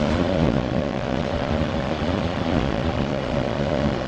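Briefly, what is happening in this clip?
An engine running steadily with a constant hum.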